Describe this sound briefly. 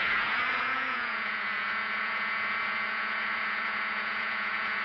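Quadcopter's electric motors and propellers buzzing close to its on-board camera as it lifts off from grass and climbs.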